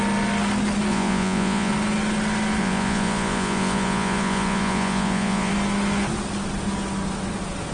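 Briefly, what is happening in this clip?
In-car sound of an Alfa Romeo Twin Spark four-cylinder race car engine under hard acceleration.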